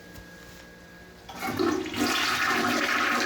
Sound effects > Natural elements and explosions
WATRPlmb flush toilet water MPA FCS2
water, toilet, flush